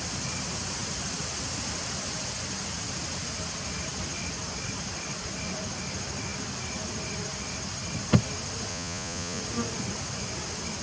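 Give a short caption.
Steady buzzing of a crowd of honeybees at the entrance of a nuc hive.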